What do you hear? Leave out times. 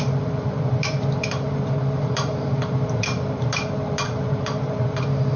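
Steady electrical hum of an induction hob heating a pot of miso soup.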